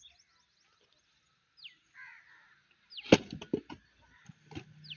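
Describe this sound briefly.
Sledgehammer blows on a steel wedge driven into a thick log to split it.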